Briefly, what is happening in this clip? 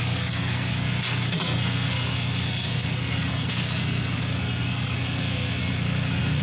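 Flatbed tow truck's engine idling steadily.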